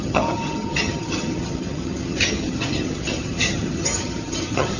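Chopsticks clinking and scraping against a plate as sliced tomatoes are pushed off it into a pot: several sharp clinks at irregular intervals, over a steady low hum.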